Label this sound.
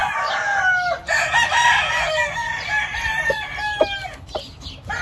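rooster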